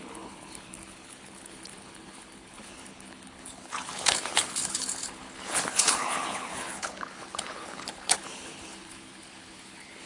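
Steady low hum of a boat's bow-mounted electric trolling motor. A run of rattling and clicking comes about four to six seconds in, and one sharp click about eight seconds in.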